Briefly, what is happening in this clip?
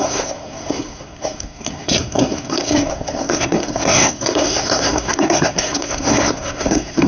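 A cardboard shipping box being handled and opened: irregular crinkling and rustling with many short knocks and scrapes.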